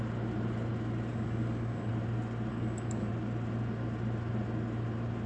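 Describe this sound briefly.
Steady low hum under a constant hiss, unchanging throughout: room background noise with no distinct events.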